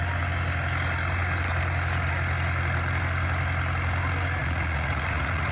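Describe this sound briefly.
Antique farm tractor engine running hard at a steady throttle while pulling a weight-transfer sled.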